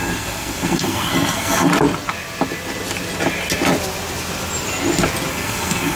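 Hand tool clinking and knocking against a metal brake caliper as it is worked on, with a few sharp metallic knocks spread through the handling noise.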